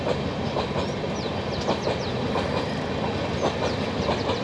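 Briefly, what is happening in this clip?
Indian Railways LHB passenger coaches passing at speed, the wheels clattering in dense rapid clicks over a steady rumble.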